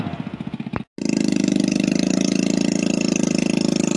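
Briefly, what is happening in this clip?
Small outboard motors on racing powerboats running hard, their pitch sweeping up and down again and again as the boats speed across the water and past.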